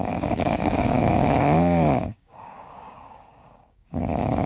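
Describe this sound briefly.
A sleeping cat snoring.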